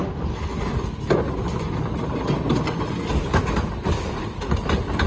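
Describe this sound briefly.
Rear-loader garbage truck's engine running while its hydraulic cart tipper lowers emptied trash carts, with several sharp clanks of plastic carts and metal lifter.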